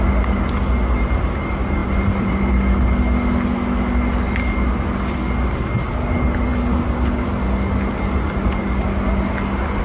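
A steady mechanical drone: a low hum with two held tones over a rumbling background, with a few faint ticks.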